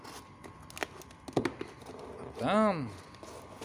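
Knife slitting a plastic courier mailer, with a few sharp clicks and scrapes. About three seconds in comes a short wordless voice sound whose pitch rises and then falls.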